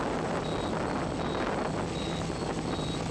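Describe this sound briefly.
Octocopter in flight heard from on board: a loud, steady rushing noise of spinning propellers and wind on the microphone, with a faint steady hum underneath.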